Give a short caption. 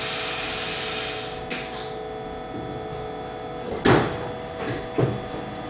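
Steady machine hum from a commutator roundness-test setup.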